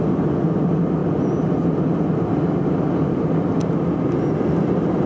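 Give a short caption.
Airbus A319 cabin noise in cruise: a steady, low drone from the engines and the airflow, heard from inside at a window seat.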